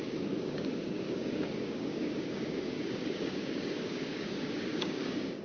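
Steady rush of ocean surf washing over rocks, with a few faint clicks.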